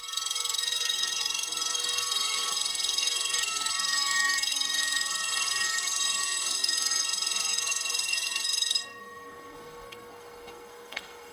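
Level-crossing warning bell ringing steadily as the barrier closes, the signal that a train is approaching; it cuts off suddenly about nine seconds in.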